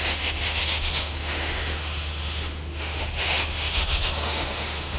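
Boots kicking and scuffing loose yellow pine wood shavings across a concrete floor: dry rustling swishes in irregular bursts, loudest near the start and again a little past the middle.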